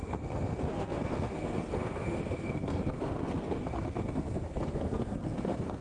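Wind buffeting the microphone of a moving bus, mixed with the steady rumble of the bus and the road. A faint steady high whistle fades out about two-thirds of the way through.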